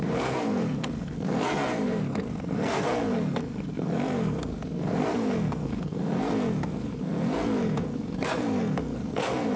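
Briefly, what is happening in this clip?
KTM 1290 Super Duke's V-twin, through an Akrapovic GP prototype slip-on exhaust, revved over and over at standstill.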